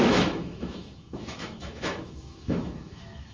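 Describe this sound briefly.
Bamboo poles and wooden branches knocking and clattering together as they are handled and set in place.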